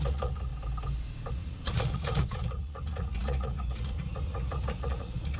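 Bobcat E35i compact excavator digging: its diesel engine runs steadily, with irregular clanks and rattles from the bucket and boom working through dirt and rock.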